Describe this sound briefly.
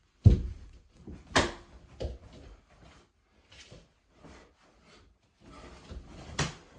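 Bare feet stamping and shuffling on a wooden floor during a martial-arts form: about a dozen sharp impacts at uneven intervals, with fainter scuffs between them.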